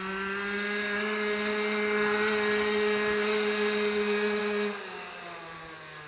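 Small dirt bike's engine running at high, steady revs, starting abruptly and growing louder, then easing off about five seconds in with its pitch dropping.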